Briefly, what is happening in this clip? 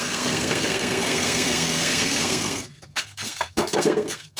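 Crumpled plastic bag crinkling and rubbing against the wet spray paint on poster board.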